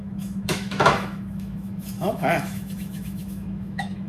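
A sharp clunk about a second in, then a brief humming "mm" from a woman tasting the fried fish, over a steady low hum.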